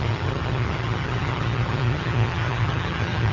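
A steady low mechanical hum with a faint hiss over it.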